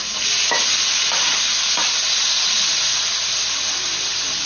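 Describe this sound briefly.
Steel ladle scraping and clinking in a metal kadai as onions fry in oil.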